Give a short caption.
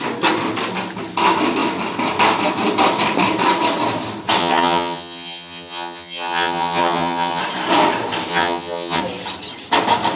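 German Shepherd dog biting and chewing at a plastic lawn sprinkler: fast runs of clicks and clatter that come in uneven bursts, over a steady hiss.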